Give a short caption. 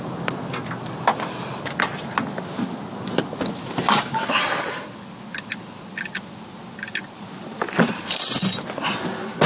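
Metallic jangling, like a bunch of keys, with scattered sharp clicks and knocks from things being handled in a car cabin, over a low steady hum.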